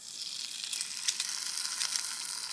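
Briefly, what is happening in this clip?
Kimchi stir-frying in a frying pan: a steady sizzle while it is stirred with a spoon.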